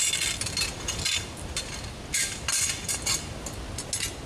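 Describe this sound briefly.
Metal treestand brace and rail sections clanking and clinking as they are handled and set down. The knocks come in a loose irregular series, a few with a short metallic ring.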